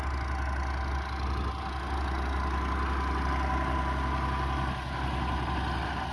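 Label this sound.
tractor engine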